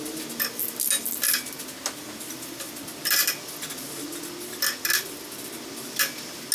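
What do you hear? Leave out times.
Aerosol spray paint can sprayed in short bursts close to a bike frame's tubes, with clicks and rattles from handling the can between bursts.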